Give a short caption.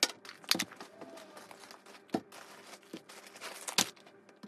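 Shopping being unpacked onto a glass table: plastic packaging crinkling, with packs and jars set down in a run of sharp clicks and knocks.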